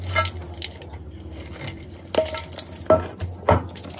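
Metal potato-chip tin being handled and knocked against a countertop: light rubbing, then three sharp knocks in the second half, the last two the loudest, each with a brief metallic ring.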